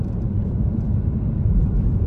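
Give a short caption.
A moving car's steady low road and engine rumble.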